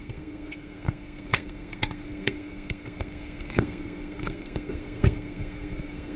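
Light, irregular metallic clicks and taps as a screwdriver tip works at the edge of a small synchronous gear motor's metal housing, over a steady low hum.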